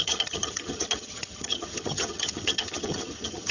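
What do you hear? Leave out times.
Chopped onions sizzling and frying in a little hot oil in a nonstick pan, stirred with a wooden spatula that knocks and scrapes against the pan.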